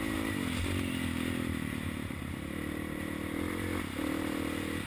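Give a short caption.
Honda CRF450R dirt bike's single-cylinder four-stroke engine running under the rider as it is ridden along a trail, its pitch rising and falling with the throttle.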